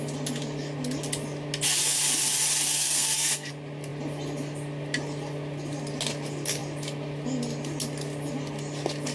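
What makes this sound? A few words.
spray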